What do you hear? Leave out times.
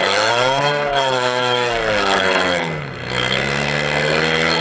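Demolition derby car's engine, heard from a camera mounted on the car, revving up and falling back again and again as it drives.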